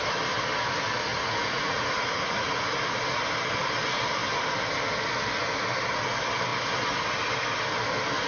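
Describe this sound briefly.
Handheld gas torch burning with a steady, loud hiss as its flame preheats a lead sinker mold so it is hot enough for pouring.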